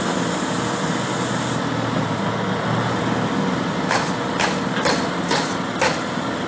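Crane truck's engine running steadily, with a hiss that stops about one and a half seconds in. From about three and a half seconds in, sharp knocks come about twice a second as a roof truss is nailed in place.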